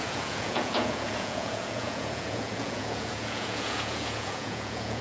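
Steady rush of wind and choppy sea water around a sailing yacht underway, with a constant low hum beneath it and a couple of short splashes or knocks about a second in.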